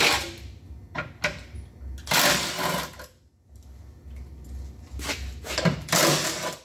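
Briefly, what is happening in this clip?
Cordless impact wrench run in several short bursts, backing out the bolts that hold the battery pack's ground straps.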